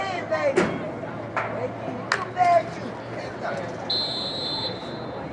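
Shouting voices and a few sharp claps or knocks, then a referee's whistle blown once, under a second long, about three and a half seconds in.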